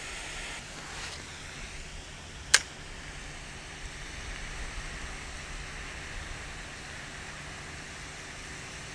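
Steady low outdoor rumble with wind on the microphone, and one sharp click about two and a half seconds in.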